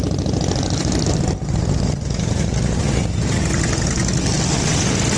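Several heavy touring motorcycles rolling past close by in a slow procession, one after another, their engines running at low revs with a steady, pulsing low rumble.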